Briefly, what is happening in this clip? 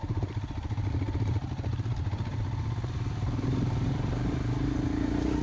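Royal Enfield Himalayan's single-cylinder engine running under way on a rough dirt track.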